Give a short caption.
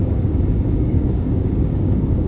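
Airbus A320 cabin noise on final approach: a steady low rumble of the jet engines and airflow, with a steady hum underneath.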